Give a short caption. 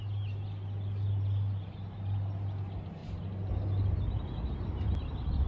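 Outdoor ambience.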